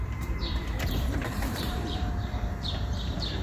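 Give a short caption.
Turny HD electric swivel-seat mechanism running as it carries the passenger seat out through the door: a low steady hum.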